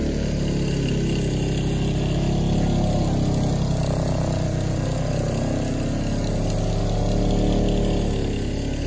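Handheld electric orbital buffer running with a steady hum, its pad working cutting compound into heavily oxidized fiberglass gelcoat.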